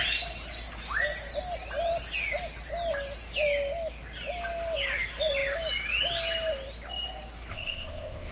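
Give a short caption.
Jungle ambience: many birds chirping and calling over one another in quick rising and falling whistles.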